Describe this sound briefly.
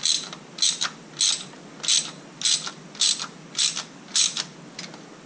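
Ratchet wrench clicking as it is swung back and forth to back out the coolant bleeder screw on the engine.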